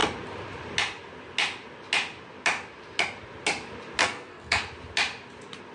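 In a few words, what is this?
stick tapping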